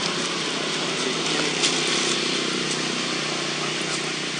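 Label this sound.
ambient noise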